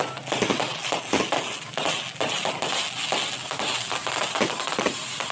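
Fireworks going off overhead in a rapid, irregular string of bangs, pops and crackles, loudest at the very start.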